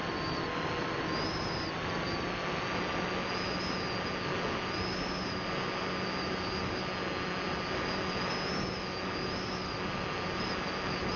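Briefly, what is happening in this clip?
Electric motor and propeller of a C1 Chaser FPV model plane running steadily, heard on board as a hum of several steady tones over rushing airflow noise.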